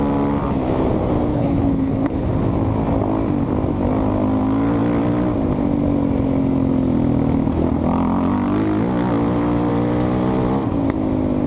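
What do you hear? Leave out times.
Yamaha Raptor 700 sport quad's single-cylinder four-stroke engine running hard on a dirt trail. Its revs climb and drop again and again as the throttle is worked.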